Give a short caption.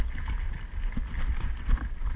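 Mountain bike being ridden over a dirt and stony singletrack, with a steady wind rumble on the camera microphone. Tyres crunch and the bike rattles over bumps.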